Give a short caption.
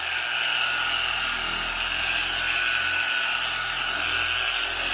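Harbor Freight electric car polisher with a six-inch finishing pad, running steadily as it buffs wax on a car's paint: a constant whine with several steady high tones.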